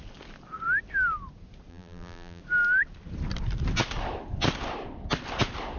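Two loud whistles, the first rising then falling and the second a shorter rise, followed from about three and a half seconds in by shotgun shots fired in quick succession at ducks, over a low rumble of wind.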